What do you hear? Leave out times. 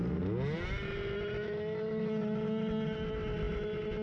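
Vintage two-stroke snowmobile engine revving up from a standing start.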